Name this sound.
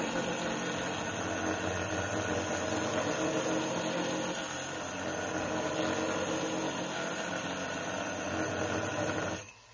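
angle grinder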